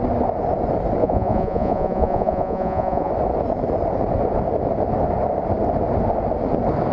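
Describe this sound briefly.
Snowmobile running steadily at speed, heard from the rider's seat: an even, dense drone of engine and track that holds the same level throughout.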